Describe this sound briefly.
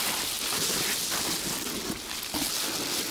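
Reflectix foil-faced bubble insulation sheet rustling and crinkling as it is turned over and laid flat.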